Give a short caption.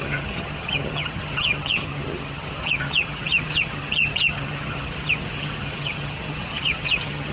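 Ducklings peeping: short high-pitched peeps in quick runs of several, coming on and off.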